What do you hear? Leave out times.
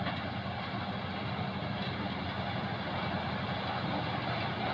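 Kartar 4000 combine harvester's diesel engine and threshing machinery running steadily as it harvests, growing gradually louder as the machine approaches and passes close by.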